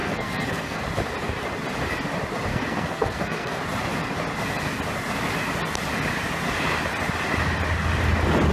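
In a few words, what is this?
train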